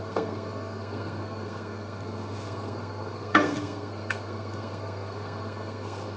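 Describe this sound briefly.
Kitchen knife knocking and clinking against a wooden cutting board and steel counter while raw fish is sliced for sashimi. There are a few sharp knocks.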